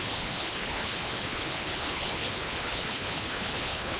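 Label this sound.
white noise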